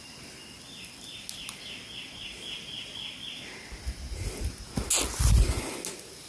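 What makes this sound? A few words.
bird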